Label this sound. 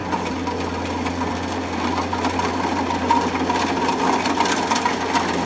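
combine harvester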